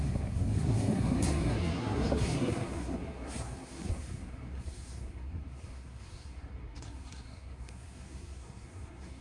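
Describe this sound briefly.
A High Speed Train with Class 43 diesel power cars approaches and passes, its engine and wheels on the rails making a heavy rumble.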